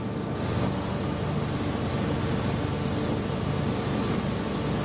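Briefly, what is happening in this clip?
Four-flute CESUS square end mill slot-milling SUS304 stainless steel at 2,900 rpm and 10 mm depth under flood coolant: a steady cutting and spindle noise with coolant spray.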